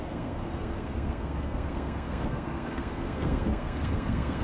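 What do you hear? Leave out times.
Steady low rumble of highway traffic and truck engines, with wind buffeting the microphone.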